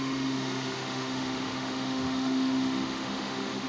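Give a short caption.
A train at a station platform.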